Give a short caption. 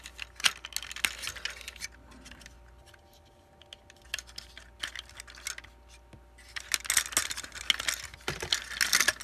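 Plastic clicks, snaps and rattles from a Transformers Six Shot action figure being handled and transformed, its parts knocking and clicking in quick clusters.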